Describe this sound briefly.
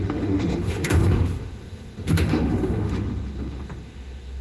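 Steel tool-cabinet drawers sliding open and shut on their metal runners, each run of rumbling slide noise ending in a sharp knock as a drawer reaches its stop, several times over.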